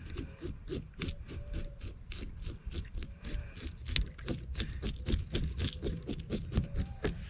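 A metal spoon scraping the scales off a small black sea bass: quick, repeated rasping strokes, about four or five a second.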